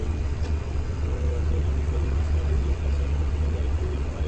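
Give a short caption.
Steady low rumble of a coach bus's engine and tyres at motorway speed, heard from inside the cabin.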